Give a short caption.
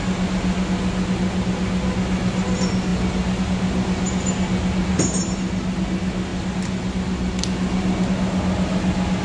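A steady, low mechanical hum with a fast, even pulse, with a few light metallic clinks of tools now and then.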